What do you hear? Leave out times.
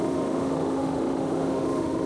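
TIG welder and arc buzzing steadily during a silicon bronze braze-weld from stainless steel onto brass, at about 80 to 100 amps.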